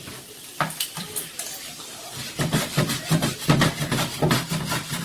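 A slotted spatula knocking and scraping against a frying pan as shrimp are stirred. There are a few separate knocks at first, then about two and a half seconds in comes a quick run of repeated strokes.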